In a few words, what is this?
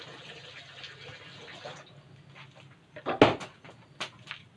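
pouring water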